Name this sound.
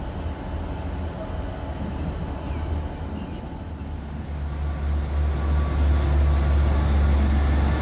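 diesel train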